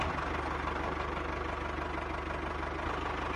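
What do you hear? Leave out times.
Small engine of a homemade mini tractor running steadily with a low hum, a constant whine and a few faint clicks.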